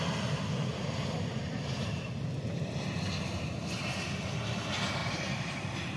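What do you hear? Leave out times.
Airbus A320-232's IAE V2500 jet engines giving a steady rumble as the airliner rolls along the runway after landing, mixed with wind on the microphone.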